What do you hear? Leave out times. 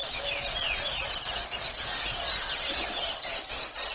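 High-pitched chirping trills over a steady outdoor background.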